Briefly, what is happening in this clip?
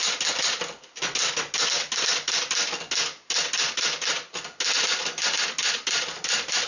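A 1975 Adler J5 manual portable typewriter being typed on at a brisk pace.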